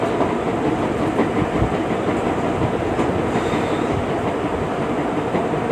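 Steady rumbling background noise through a phone's microphone, with a brief high chirp at the very start.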